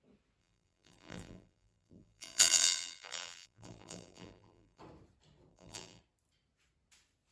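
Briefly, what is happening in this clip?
Knocking, banging and cracking from an interior drywall wall being broken apart by hand, coming in several clusters of quick sharp strikes with short pauses between.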